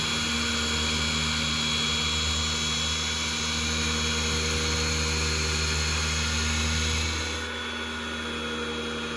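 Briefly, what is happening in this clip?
Corded electric car polisher running steadily, buffing a medium-cut all-in-one compound into the paint of a car's hood.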